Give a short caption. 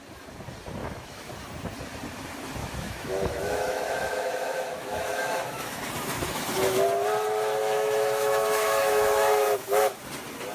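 NSW C32 class steam locomotive approaching and passing close.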